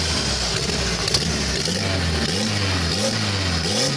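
First-generation ('quadrado') VW Voyage's AP engine running, then blipped three times in quick succession in the second half, each rev rising and falling in pitch.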